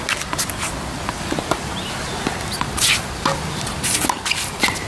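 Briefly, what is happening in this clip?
Tennis rally on a hard court: rackets striking the ball and the ball bouncing, heard as a run of sharp pops with footsteps on the court between them.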